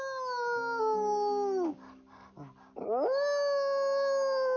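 A dog puppet's howl, voiced by a performer: two long howls. The first holds and then slides down, breaking off about two seconds in. The second starts about a second later, rises and is held.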